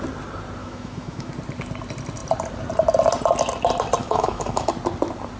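Beer pouring from a can into a glass, starting about halfway in.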